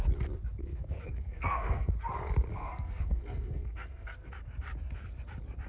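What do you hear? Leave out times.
Brindle American bully dog panting close by, with scattered short clicks and rustles.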